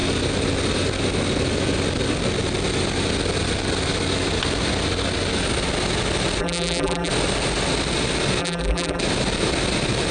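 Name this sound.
wind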